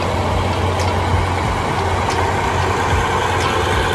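Diesel engine of a KIHA183 railcar set running steadily, a continuous low hum.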